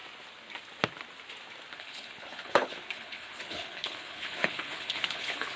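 Footsteps on cut branches and twigs while a bundle of firewood is carried, with sharp twig snaps about a second in and near the middle, over a light patter of rain.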